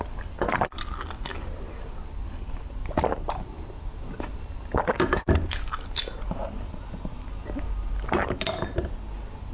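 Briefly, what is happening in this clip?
Close-miked eating sounds: the blue contents of plastic test tubes being sucked out and chewed, with wet mouth noises. Scattered sharp clicks come from the plastic tubes being handled in their rack.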